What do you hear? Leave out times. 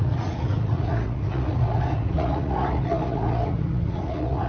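Wooden spatula stirring and scraping through thick coconut caramel sauce in a nonstick wok, over a steady low hum.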